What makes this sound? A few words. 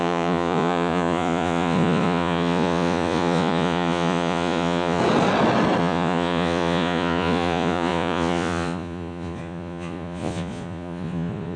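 gas torch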